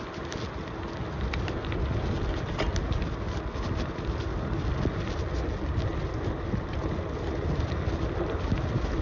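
Wind buffeting the microphone over the steady rumble of a moving bicycle, with a few sharp ticks and knocks.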